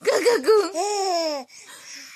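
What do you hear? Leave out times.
A baby laughing hard during a game of peekaboo, in several long fits of laughter broken by short pauses.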